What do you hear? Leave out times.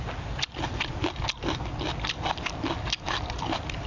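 Close chewing and mouth sounds of a man eating grilled fish and sticky rice, picked up by a lapel microphone, with many small clicks and crackles over a steady low rumble.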